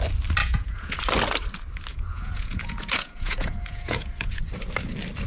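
Dry firewood sticks laid and knocked against the stones of an open hearth, giving a few sharp wooden clacks and scrapes.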